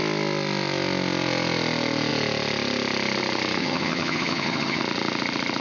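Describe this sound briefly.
OS FS-40s single-cylinder four-stroke glow model engine, bored up to 8.3 cc with larger valves and a ported head, running hard through a dynamometer test run.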